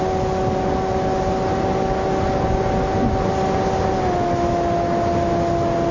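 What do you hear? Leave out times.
Electric motor and propeller of a Sweepwings Flinch FPV flying wing, heard from the onboard camera.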